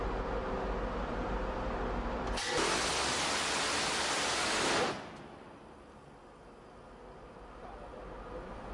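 Phalanx CIWS 20 mm six-barrel Gatling cannon firing one continuous burst of about two and a half seconds, starting about two and a half seconds in and cutting off sharply. A steady hum of shipboard machinery runs before the burst; after it the background falls quieter and slowly comes back.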